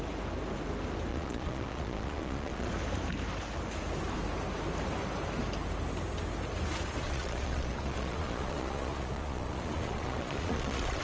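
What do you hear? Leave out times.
Stream water pouring steadily over a concrete weir and churning into white water below, running high with the water backed up behind a beaver dam being let go. A steady low rumble runs underneath, with a few faint knocks.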